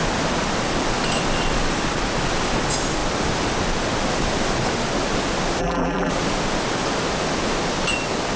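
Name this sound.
peg hammer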